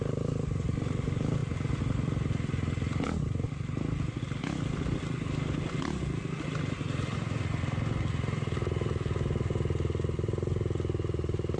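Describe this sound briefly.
Dirt bike engine running as the bike is ridden along a trail, its pitch rising and falling with the throttle, with a few sharp knocks.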